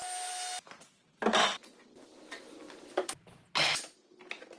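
A router running steadily with a high whine as a board is fed past the bit to cut spline grooves, cut off suddenly under a second in. Then wooden splines are fitted into the grooves: two loud wooden knocks about two seconds apart, with lighter taps and rubbing of wood on wood between them.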